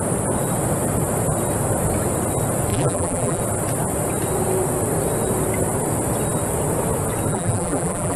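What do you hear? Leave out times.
Rainforest ambience: a steady high-pitched insect drone over the even rush of a running stream, with a few faint calls now and then.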